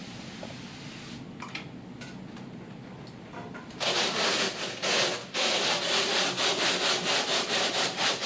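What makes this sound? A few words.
glass scrubbing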